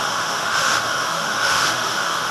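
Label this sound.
tractor engine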